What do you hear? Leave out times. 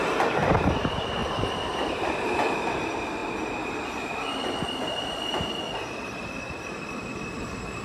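New York City subway M train pulling into an underground station and running past at slowing speed. Long high squeals step up and down in pitch over a steady rumble.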